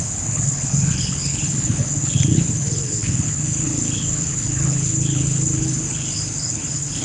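Steady high-pitched insect chorus, like crickets trilling, with a low steady rumble underneath.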